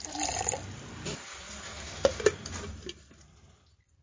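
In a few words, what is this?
pouring water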